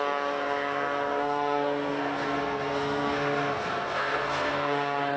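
MX-2 aerobatic monoplane's piston engine and propeller running hard overhead, a steady drone whose pitch shifts slightly about midway as the plane manoeuvres.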